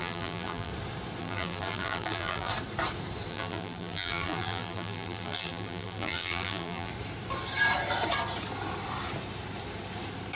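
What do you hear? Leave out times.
A metal spoon stirring and scraping minced meat around a metal pan, giving irregular scrapes and clinks over a faint sizzle of frying.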